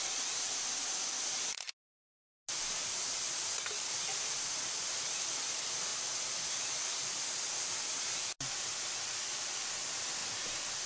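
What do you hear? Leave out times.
Flowing water rushing steadily, like a nearby stream, with no crackle or pops; it drops out briefly a few times.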